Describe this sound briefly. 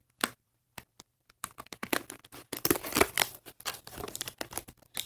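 Toy packaging being torn and crinkled open by hand.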